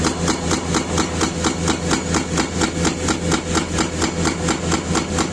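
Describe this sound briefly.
Pultvizor SV240 Prime hydraulic breaker on a Komatsu PC210 excavator hammering its 140 mm chisel into the ground in fast, even blows, with the excavator's diesel engine running underneath.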